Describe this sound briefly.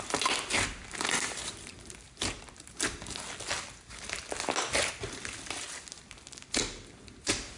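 Thick slime being stretched, pressed and poked by hand, giving sticky crackles and pops in irregular clusters.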